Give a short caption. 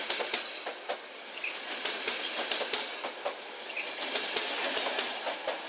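Passenger coaches of an express train rolling past and pulling out, their wheels clicking over rail joints ever faster and louder as the train gathers speed, with a few short wheel squeals.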